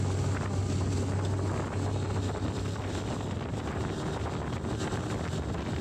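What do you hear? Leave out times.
A tow boat's engine running at speed, pulling a water-skier, under heavy wind rushing over the microphone.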